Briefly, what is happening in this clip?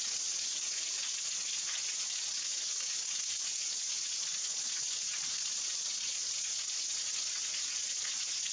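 Steady rain falling, an even, unchanging hiss.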